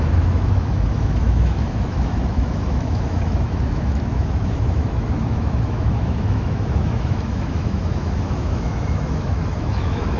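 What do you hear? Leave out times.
City street traffic: a steady rumble of passing road vehicles.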